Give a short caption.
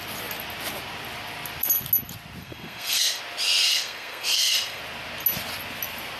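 A dog and a kitten at close play: a clink of collar tags.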